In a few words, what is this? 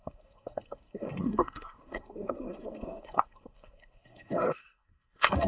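water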